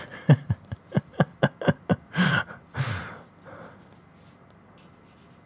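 A man laughing in a quick run of short chuckles for about two and a half seconds, ending in a breathy exhale, then quiet room tone.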